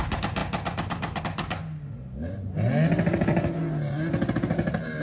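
A rapid, even string of sharp cracks, about ten a second, like a string of firecrackers going off, for about two seconds. After a short lull, an engine revs up repeatedly in rising surges.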